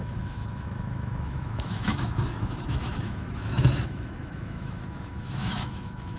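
Handling noise of a phone rubbing against a cardboard box: a few brief scrapes, the loudest about three and a half seconds in, over a low steady rumble.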